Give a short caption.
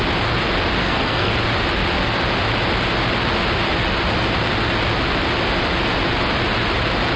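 Colchester Student lathe turning aluminium with a carbide tool under cut: a loud, steady hiss-like cutting noise over the running machine, with a faint steady hum underneath.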